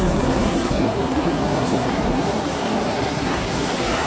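Surf washing and breaking along the beach, a steady noise, with wind buffeting the microphone.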